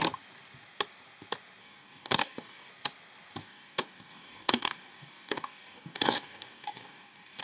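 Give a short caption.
Sharp plastic clicks and snaps from rubber loom bands and a hook against the pegs of a Rainbow Loom.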